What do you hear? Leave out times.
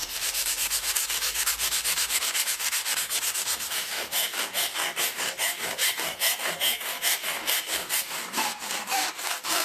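Hand tools working a wooden tool handle in rapid repeated strokes.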